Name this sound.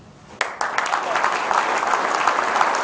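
applause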